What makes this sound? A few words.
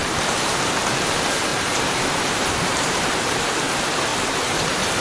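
rain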